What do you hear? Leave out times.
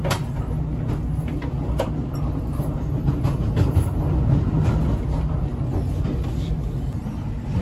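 Amtrak Acela train heard from inside the passenger car: a steady low rumble with scattered clicks and knocks from the wheels on the track, swelling louder a couple of times.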